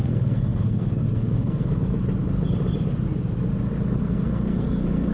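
Motorcycle engine running steadily at low speed in slow traffic, a low, even engine note.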